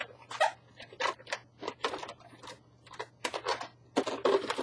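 Latex twisting balloons being handled, tucked and twisted by hand: a string of short, irregular squeaks and rubs.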